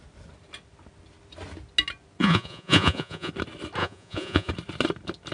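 Diffuser globe of a solar garden light being fitted and screwed onto its threaded base. A few faint clicks, then, from about two seconds in, scratchy scraping and rattling of the globe turning on the thread.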